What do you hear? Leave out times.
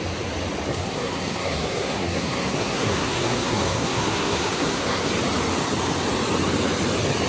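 Steady rush of a rocky mountain stream cascading over boulders.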